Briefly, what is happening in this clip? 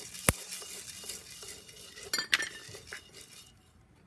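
Wooden spoon stirring roasting coffee beans in a round-bottomed cast iron pot: a steady rattling scrape of beans against the iron, broken by a few sharp knocks.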